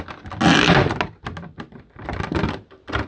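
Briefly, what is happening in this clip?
Funko Pop cardboard box being opened and its clear plastic blister tray handled: rustling, scraping and crinkling with sharp clicks.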